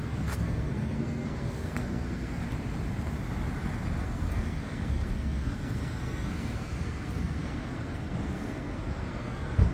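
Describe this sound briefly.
Steady low rumble of distant road traffic.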